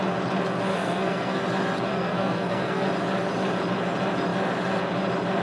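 Metal lathe running steadily at slow speed, a low machine hum with a few steady tones, while a small rat-tail file is held against a groove in the turning steel shaft.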